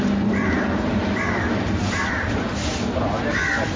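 Crows cawing: about six short caws at irregular intervals.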